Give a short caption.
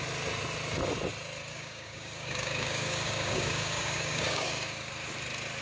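Small engine of an AGROTK QH12 mini excavator running steadily while the machine is driven on its tracks and its arm is worked.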